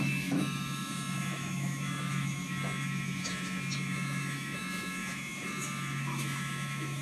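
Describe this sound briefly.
Electric hair clippers buzzing steadily while cutting hair.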